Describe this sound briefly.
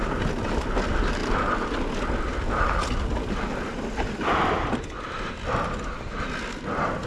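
Mountain bike rolling along a dry dirt singletrack: tyre noise over dirt and loose stones with the bike rattling over bumps, and a steady rumble of wind on the camera mic.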